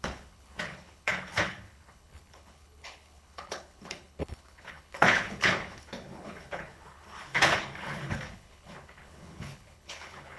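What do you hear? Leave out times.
Office chairs being lifted and shifted about.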